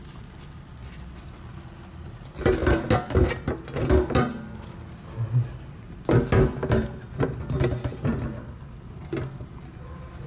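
Stainless steel bowls clinking and knocking in three short clusters, the first about two and a half seconds in, as sweet potato leaves are handled in them.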